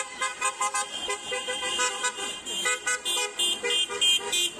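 Car horns tooting in quick repeated bursts, several horns of different pitch overlapping, from slowly passing cars.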